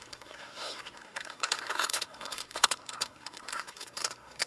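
Scattered light clicks, taps and crackles of eating at a table: chopsticks working rice in a bowl and tableware being handled, with one sharper click about three seconds in.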